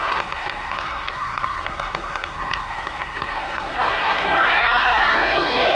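Quick, irregular knocks on a gym floor during a basketball game, about four or five a second, from running feet and the bouncing ball. About four seconds in, voices calling out from the crowd and players rise over the play.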